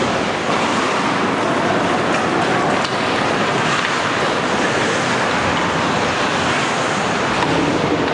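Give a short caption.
Steady rushing noise of an ice hockey game in play in an indoor rink, with skates on the ice and the hall's echo, and no single sound standing out.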